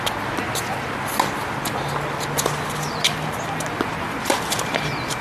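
Tennis ball struck hard by a racket twice, about three seconds apart, with several fainter knocks in between.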